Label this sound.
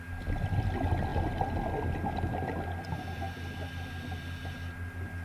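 scuba bubbles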